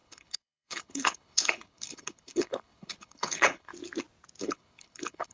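Small dog chewing and crunching on a vet-prescribed medicine fed from the fingers, in irregular crisp crunches and mouth clicks a few times a second.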